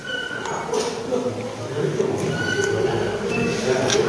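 Indistinct chatter of several people's voices, with a few short high-pitched calls.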